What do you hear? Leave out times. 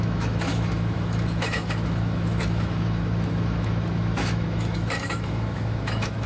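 A sawmill's engine runs steadily with a constant hum.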